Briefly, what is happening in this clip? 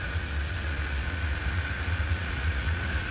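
Yamaha Fazer 250 motorcycle's single-cylinder four-stroke engine running steadily at road speed, mixed with wind and road noise. The sound holds even throughout, with no revving up or down.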